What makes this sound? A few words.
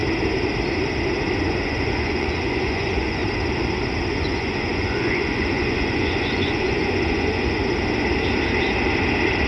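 ambient noise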